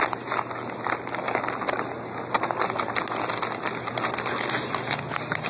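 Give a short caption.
Paper dog-food bag crinkling and crackling under a group of puppies scrambling, pawing and nosing over it, in an irregular run of rustles and sharp crackles.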